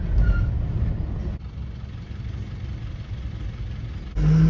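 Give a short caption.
Truck engine running as the truck drives, heard from inside the cab with road noise.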